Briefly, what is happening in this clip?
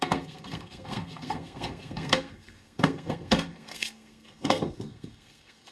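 Hand screwdriver undoing the CPU cooler heatsink's retaining screws in a desktop PC's sheet-steel case: irregular metallic clicks, taps and scrapes as the tip works the screws and metal parts knock together.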